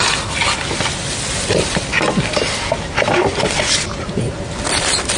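Wooden boards and bamboo sticks clattering and scraping as they are handled and laid on the ground, a scatter of light knocks and rustles, with one sharp knock near the end.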